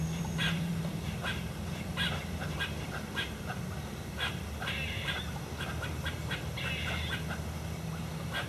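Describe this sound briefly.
Bobcat lapping water at a creek's edge: a run of quick, irregular soft clicks, with a low steady hum beneath.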